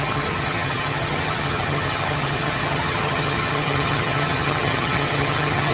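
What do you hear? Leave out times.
Power unit of a mobile scrap car baler running steadily, driving its hydraulics.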